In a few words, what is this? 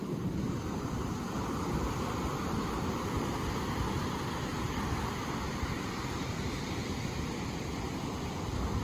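ocean waves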